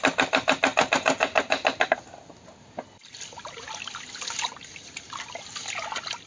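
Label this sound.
knife chopping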